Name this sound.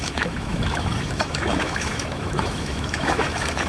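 wind and water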